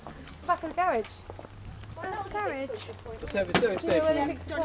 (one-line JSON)
{"title": "Walk Three: Back of the garage", "date": "2010-10-04 16:38:00", "latitude": "50.39", "longitude": "-4.11", "altitude": "84", "timezone": "Europe/London"}